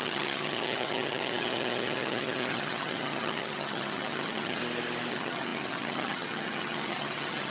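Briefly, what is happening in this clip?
Quicksilver ultralight's engine and propeller running steadily in flight, the engine note drifting slightly up and down in pitch.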